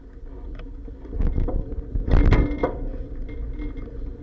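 Clacks and bumps from a bicycle ride, picked up through an action camera's waterproof case mounted on the bike, over a low rolling rumble. A run of louder knocks comes about one and a half to three seconds in.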